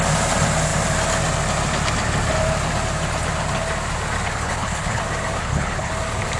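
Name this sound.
tractor engine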